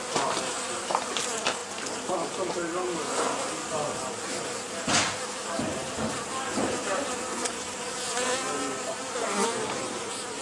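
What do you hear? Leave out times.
Honey bees buzzing at the entrance of a wild colony's nest in an old wooden box, a steady hum of many wings with brief louder buzzes now and then.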